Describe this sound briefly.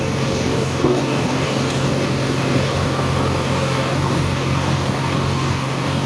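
JCB 3DX backhoe loader's diesel engine running steadily as the machine drives and works its front loader bucket.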